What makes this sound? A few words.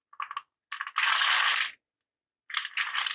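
roller chain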